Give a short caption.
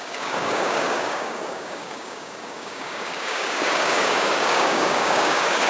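Waves washing in surges.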